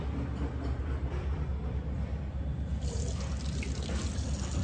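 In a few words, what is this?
water tap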